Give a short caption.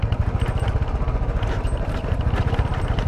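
Motorcycle engine running at low speed while the bike rides down bare rock, with a steady low rumble and a few scattered clicks and knocks.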